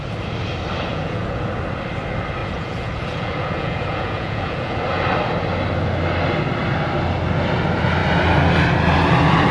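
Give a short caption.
A military fixed-wing aircraft flying past low overhead.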